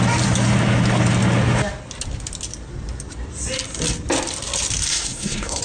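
Quesadillas frying in a pan, an even hiss under a steady low hum, with a spatula clink at the start. About one and a half seconds in it cuts to a much quieter knife cutting a pizza roll on aluminium foil, with light clicks and rustles.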